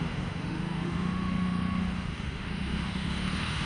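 A motor engine running steadily, a low hum with an even background hiss.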